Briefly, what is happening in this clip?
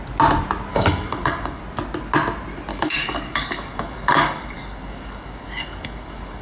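Metal spoon clinking against a plate and a glass bowl as melon chunks are scooped across, about eight sharp clinks spaced irregularly.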